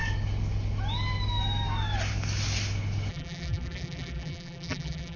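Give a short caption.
Young tabby kittens meowing again and again, thin high calls that each rise and fall in pitch, about ten in all.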